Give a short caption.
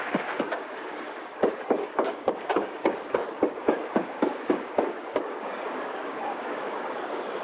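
Car-factory assembly-line noise: a steady mechanical din with scattered sharp knocks.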